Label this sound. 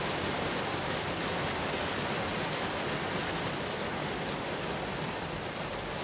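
rain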